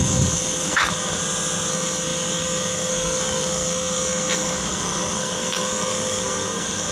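A steady hum with an even high-pitched drone above it. One sharp click comes about a second in, with a couple of faint ticks later.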